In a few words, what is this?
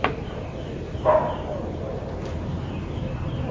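dog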